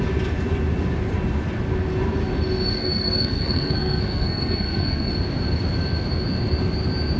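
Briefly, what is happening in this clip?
Freight train cars rolling past with a steady low rumble and thin, high wheel squeals.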